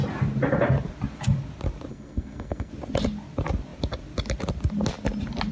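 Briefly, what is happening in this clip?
Handling noise: scattered light clicks, knocks and soft rustling as the camera and the knitting on the table are moved.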